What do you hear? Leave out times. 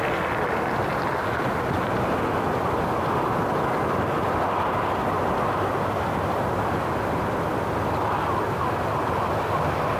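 Steady rushing noise of distant aircraft engines running across an airfield.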